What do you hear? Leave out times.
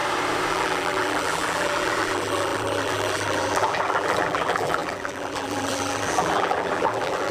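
Cat 245B excavator's diesel engine running steadily under load.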